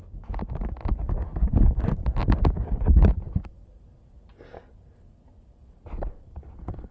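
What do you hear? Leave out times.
Handling noise on a handheld tablet's microphone.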